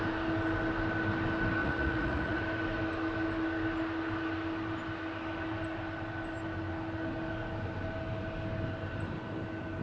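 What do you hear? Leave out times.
Boeing 777-200's twin jet engines whining at low taxi power as the airliner taxis.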